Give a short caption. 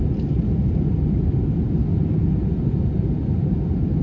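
Steady, deep cabin rumble of an Airbus A320-family jet in flight, engine noise and airflow heard from a window seat over the wing.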